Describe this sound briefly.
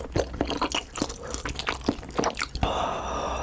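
Close-miked wet chewing of soft tofu.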